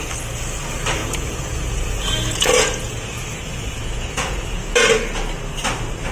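Mutton pieces tipped into a steel pot of fried masala, with several sharp clinks and knocks of a spoon against the metal pot. The loudest knock comes about five seconds in.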